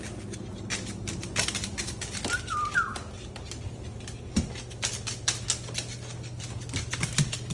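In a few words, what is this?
bird claws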